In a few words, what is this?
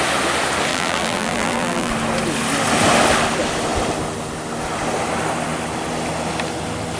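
ocean waves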